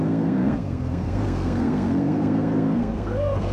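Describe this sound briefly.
KTM dirt bike engine under way on a trail, revving up and down over and over as the throttle is worked.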